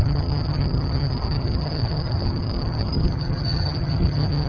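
Night insects trilling: one steady, unbroken high-pitched trill, over a low rumble with a couple of soft thumps.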